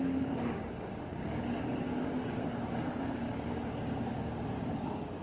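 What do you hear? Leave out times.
Forklift engine running under load.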